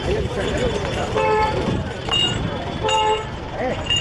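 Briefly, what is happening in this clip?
Busy street traffic with vehicle horns honking several times.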